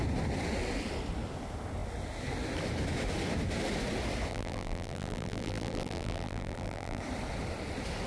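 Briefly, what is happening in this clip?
Small Caribbean Sea waves breaking and washing up a sandy beach.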